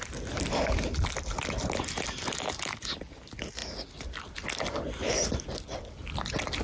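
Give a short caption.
Mother dog licking her newborn puppy up close: faint, irregular wet licking and mouth clicks.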